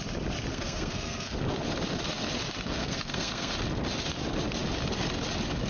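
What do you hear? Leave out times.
Metal wire shopping cart being pushed across parking-lot asphalt, its wheels and basket rattling in a continuous, dense rattle.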